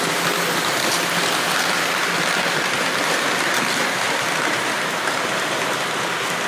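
Märklin model train, an E03 electric locomotive hauling TEE coaches, rolling along metal track: a steady rushing noise of wheels and motor that swells for a couple of seconds as the train passes close, then eases as it runs off around the curve.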